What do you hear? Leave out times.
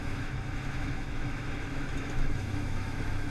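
Quad bike (ATV) engine running under way on a dirt track, its note stepping up and down several times with throttle and gear changes.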